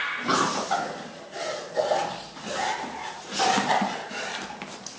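A bullmastiff and a Rottweiler puppy play-fighting: short, uneven dog growls and grunts with scuffling, opening with one sharp loud sound.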